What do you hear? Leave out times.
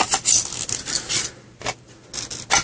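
Hard plastic parts clicking and scraping as an orange plastic inner barrel is fitted into an opened Nerf blaster shell.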